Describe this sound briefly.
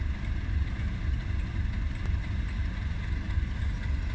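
Class 37 diesel locomotives' English Electric V12 engines running with a steady low rumble.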